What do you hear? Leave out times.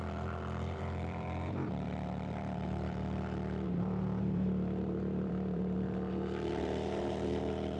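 2017 Harley-Davidson Road Glide Special's Milwaukee-Eight V-twin running at highway speed, mixed with wind rush.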